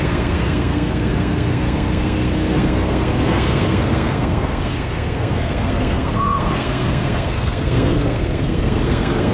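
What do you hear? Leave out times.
Racing vehicle engines running continuously under a steady rush of noise, with a faint engine note rising slowly several times.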